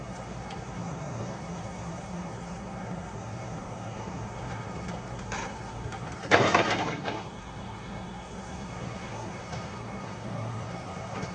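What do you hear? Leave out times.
Hyundai 140 crawler excavator's diesel engine running steadily as the machine swings and digs soil to load a tipper truck.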